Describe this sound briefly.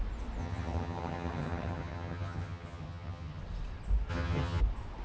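Outdoor noise by a river: a steady hiss of moving water and air.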